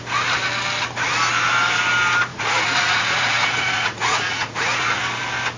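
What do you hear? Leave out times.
Robosapien V2 toy robot's gear motors whirring as it moves its arms and body.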